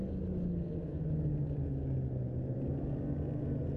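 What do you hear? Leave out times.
Snowmobile engine heard from on board, running at a steady cruising speed.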